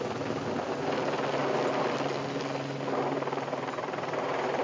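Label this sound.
helicopter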